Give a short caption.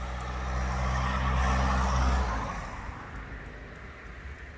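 A motor vehicle passing close by.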